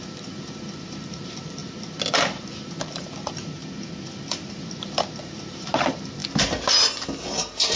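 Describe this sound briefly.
Kitchen handling sounds over a steady low hum.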